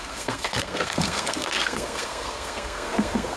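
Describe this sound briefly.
Canoe paddle splashing in the river while leaves and twigs rustle and snap as the canoe pushes through overhanging branches, with scattered sharp knocks throughout.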